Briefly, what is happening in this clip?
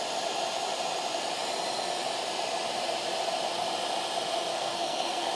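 Shaper Origin handheld CNC router's spindle running steadily at speed setting 4, an even machine whir.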